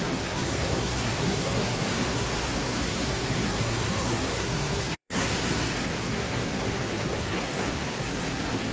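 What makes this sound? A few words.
waterfall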